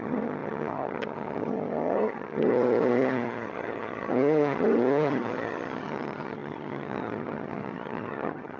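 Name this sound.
dirt bike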